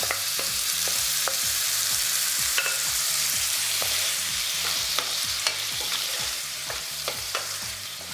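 Chopped fruit tomatoes sizzling in olive oil in a frying pan over low heat, with a steady hiss and many sharp clicks as a wooden spatula stirs them and knocks against the pan.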